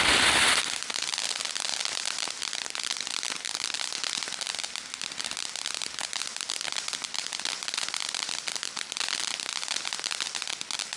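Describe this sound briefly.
Cutting Edge Night Owl firework fountain burning.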